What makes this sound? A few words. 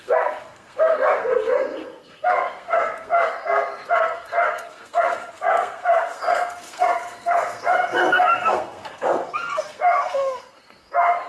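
dog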